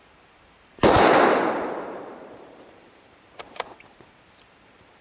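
A single hunting-rifle shot about a second in, its report dying away through the bush over the next second and a half. A few faint clicks follow about two and a half seconds later.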